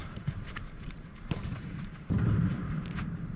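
Footballs being kicked: a sharp, hard thud of a ball strike about a second in, with a fainter strike near the start.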